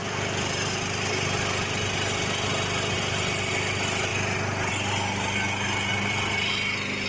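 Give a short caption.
J. P. Sauer WP151L ship's air compressor running steadily, loud and even, with a steady low hum underneath.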